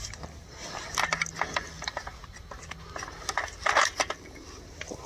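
A run of sharp metal clicks and clacks from an AK-pattern gun being worked by hand to clear a malfunction, with a loud cluster about three and a half seconds in.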